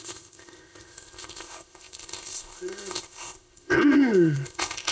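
Glass and stone beads of a costume-jewellery necklace clicking and rattling against each other and the pile of jewellery as the strand is lifted and untangled. About four seconds in, a short, loud, voice-like sound falls in pitch.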